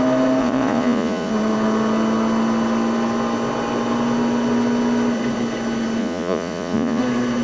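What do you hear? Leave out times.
Onboard sound of a Brabham BT21's one-litre Formula 3 engine pulling hard, its pitch climbing slowly as the car gathers speed.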